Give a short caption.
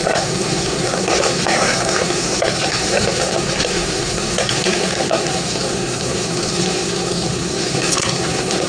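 Steady low electrical hum under scattered light clicks and crackles, the small handling noises of hands and objects around a glass vivarium.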